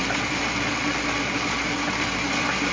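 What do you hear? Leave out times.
Atlas metal lathe running with its chuck spinning while the cutting tool takes a cut of about twenty thousandths in the workpiece: a steady machine hum with cutting noise.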